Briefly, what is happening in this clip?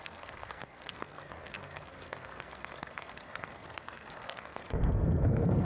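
Scattered light ticks and rustling.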